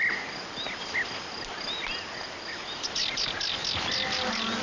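Rural outdoor ambience: scattered bird chirps over a faint, high, steady insect drone. About three seconds in comes a quick run of descending bird notes.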